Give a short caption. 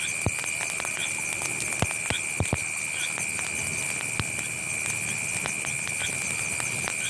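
Wood campfire crackling, with irregular sharp pops, over a steady high-pitched chorus of night insects.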